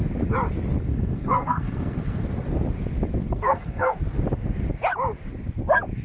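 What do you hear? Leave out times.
A dog barking over and over in short, sharp barks, some in quick runs of three or four, in alarm at a half-submerged rock in the surf. Underneath is the steady rush of waves breaking on a shingle beach.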